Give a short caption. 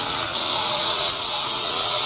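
Dirt bike engine ridden hard on a trail, its revs rising and falling again and again with the throttle and gear changes, with a steady rushing hiss of wind and engine noise over it.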